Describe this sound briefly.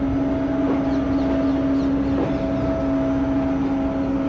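A diesel locomotive horn sounding one long, steady blast, over the low rumble of the moving train. A few sharp knocks of wheels on rail joints come through it.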